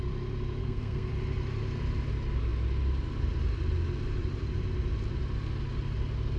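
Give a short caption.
Motorcycle engine running steadily at low revs, low-pitched and unbroken.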